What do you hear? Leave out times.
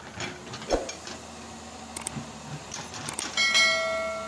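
Hyundai 210-7 crawler excavator's diesel engine and hydraulics running steadily while digging and swinging.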